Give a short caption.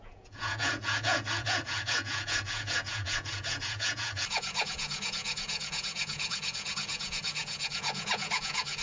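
Hand sawing with a narrow-bladed wooden frame saw.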